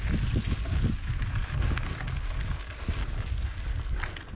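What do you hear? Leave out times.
Wind buffeting the microphone in heavy gusts over the crackle and rattle of mountain bike tyres rolling over a rocky, gravelly trail.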